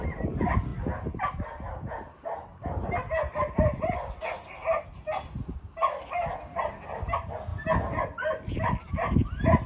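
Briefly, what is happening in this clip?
A dog barking over and over in short, quick calls, with a low rumble underneath.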